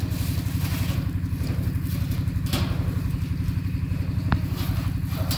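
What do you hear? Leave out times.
Bear humming steadily, a low purr-like drone pulsing rapidly and evenly, the sound bears make while sucking their paws. A few faint clicks sound over it.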